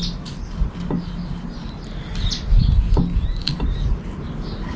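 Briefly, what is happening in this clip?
Knife blade clicking and scraping against a ceramic plate while filleting a small Tommy ruff, a few sharp clicks spread out.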